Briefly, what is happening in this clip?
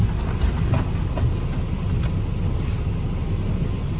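Ryko Radius HT touchless car wash applying pre-soak foam, heard from inside the car: a steady low rumble.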